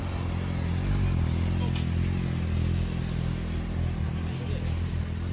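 Motorcycle engines running steadily at low revs as bikes ride slowly past, a low drone with no sharp revving.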